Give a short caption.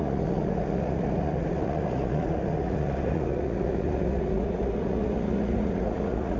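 Polaris snowmobile engine running steadily at trail cruising speed.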